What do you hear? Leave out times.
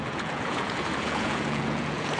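Choppy river water splashing and wind rushing over the microphone, with a faint low, steady hum from a passing inland cargo barge's engine.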